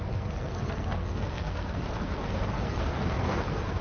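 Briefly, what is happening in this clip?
Outdoor waterside ambience.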